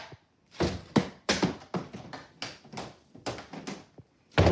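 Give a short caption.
Hockey stick shooting rubber pucks, one shot after another: a long string of sharp clacks and thuds from stick on puck and pucks striking hard surfaces, with a few much louder knocks among them.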